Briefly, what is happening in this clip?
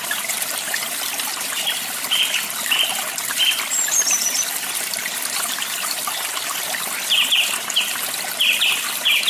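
Steady trickling water of a stream or small waterfall.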